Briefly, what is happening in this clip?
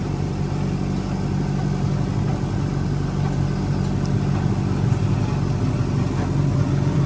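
Mini excavator's diesel engine running steadily, heard from the operator's seat.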